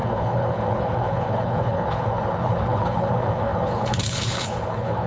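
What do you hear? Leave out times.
Steady machine hum from shop equipment.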